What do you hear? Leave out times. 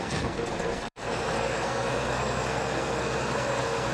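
The diesel engine of a 1975 Jelcz 021 articulated city bus running steadily while the bus stands still.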